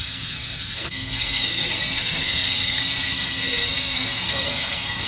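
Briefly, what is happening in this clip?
Water hissing through the copper supply line and brass valve into a newly installed electric water heater.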